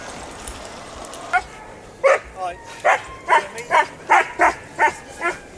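Siberian husky barking and yipping over and over, starting about one and a half seconds in, with short sharp barks coming two to three a second.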